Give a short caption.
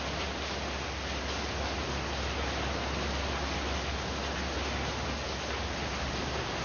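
Heavy rain falling as a steady, even hiss, with runoff pouring off the roof edge and splashing onto the tiled floor and potted plants.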